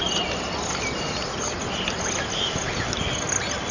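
Birds calling and chirping outdoors, with a high chirp that repeats at an even pace, about two or three times a second, over a steady background hiss.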